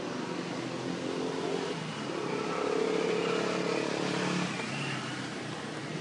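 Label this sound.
vehicle engine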